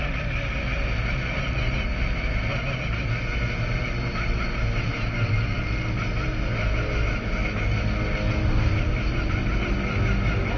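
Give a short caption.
Onboard sound of a Pro Formula Mazda open-wheel race car at racing speed in a pack.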